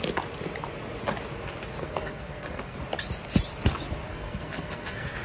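Weimaraner chewing a dog treat: scattered small crunching clicks, with a brief rustle about two and a half seconds in and two sharper cracks just after.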